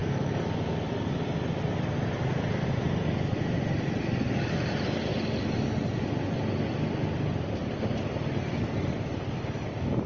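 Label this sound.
motorcycle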